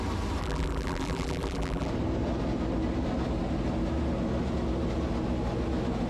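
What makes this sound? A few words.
race car engine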